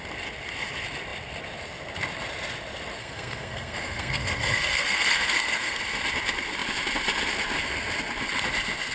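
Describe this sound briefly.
Water rushing and splashing along the hull of a 470 racing dinghy under sail, with wind buffeting the microphone.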